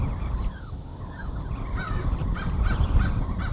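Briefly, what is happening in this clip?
Crows cawing over a steady rumbling outdoor ambience like wind.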